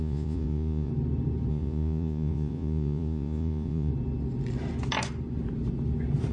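Metal tweezers and a small metal tin of sugar pearls being handled: faint light clinks, then a short clinking rattle about five seconds in and a couple of small clicks near the end, over a steady low hum.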